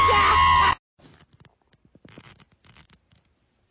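A woman's loud, drawn-out voice that cuts off abruptly about a second in, followed by faint scattered taps and scratching.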